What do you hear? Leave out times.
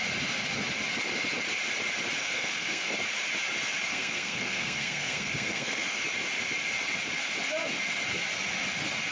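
Large sawmill band saw running through a log as it is fed along the table: a steady high-pitched hiss with a constant whine.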